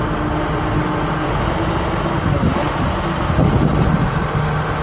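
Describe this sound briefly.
Cummins diesel engine of a Dresser 520C wheel loader running steadily as the bucket works over a dumpster, its note shifting up and down.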